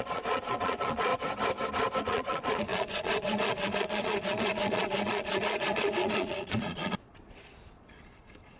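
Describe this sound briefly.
Hand pruning saw cutting through a dry dead-wood pole in quick, regular back-and-forth strokes.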